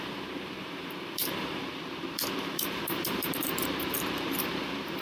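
Computer keyboard keystrokes: a single key click about a second in, another a second later, then a quick run of about eight keystrokes, over a faint steady background hiss.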